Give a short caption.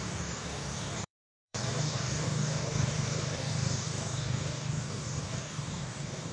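Steady rumbling outdoor noise with a low hum, like traffic or wind on the microphone.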